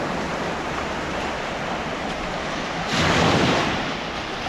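Small sea waves washing up on a shore of fine pebbles and sand, with a louder wash of surf about three seconds in.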